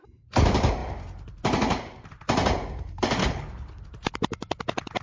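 Fully automatic gunfire in short bursts, with the shots ringing after each burst. There are four quick bursts, then a longer one about three and a half seconds in, and another near the end.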